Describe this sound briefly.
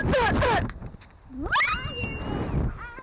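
Children shrieking and laughing on playground swings.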